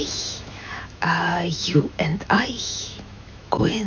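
A woman speaking in a whisper, close to the microphone, with a few syllables voiced aloud.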